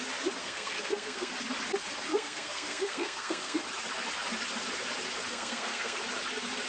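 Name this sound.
running water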